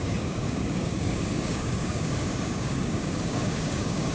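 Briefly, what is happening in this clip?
Sea waves surging and washing against the shore in a steady deep rumble of surf.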